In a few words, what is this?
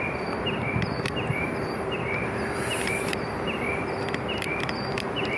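outdoor ambience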